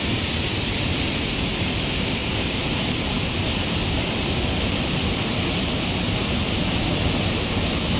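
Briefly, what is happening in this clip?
Small waterfall pouring over rocks into a pool: loud, steady rushing and splashing of falling water.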